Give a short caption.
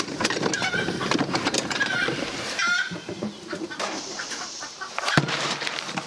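Chickens clucking over the rattle and scrape of a garden cart pulled across gravel and a manure tray being slid out from under wire rabbit cages.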